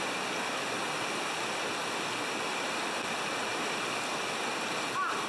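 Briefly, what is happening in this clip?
Steady rushing noise of flowing water.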